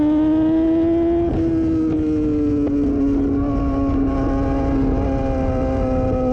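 Sport motorcycle's inline-four engine pulling at high revs. Its pitch climbs for about two seconds, breaks off briefly, then falls slowly and holds steady, with wind rush beneath.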